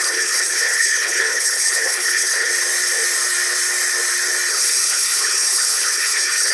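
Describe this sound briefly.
Foredom bench lathe spinning a core drill against a hand-held stone ball, grinding it round. It makes a steady high-pitched whine over a grinding hiss.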